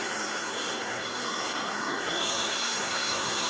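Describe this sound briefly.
Twin turbofan engines of a Learjet 45 business jet taxiing: a high turbine whine of steady tones over a rushing hiss.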